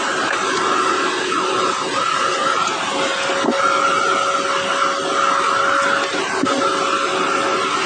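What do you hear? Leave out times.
Small hand-held hair dryer running steadily, with a faint hum, as paint is dried on a journal page.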